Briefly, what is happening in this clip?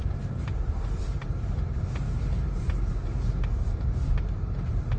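Steady low rumble of a car's engine and tyres heard from inside the cabin while driving slowly.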